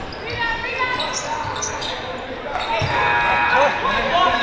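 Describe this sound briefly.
A basketball bouncing on a hardwood gym floor, with voices from players and spectators ringing in the large gym.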